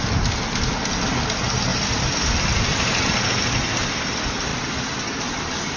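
Computerized multi-needle embroidery machine running steadily as it stitches, a continuous mechanical hum with a fast, even run of needle strokes.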